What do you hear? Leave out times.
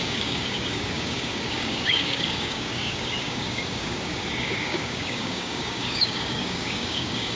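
Wild birds calling: scattered short, high chirps, many sliding quickly down in pitch, over a steady low background noise.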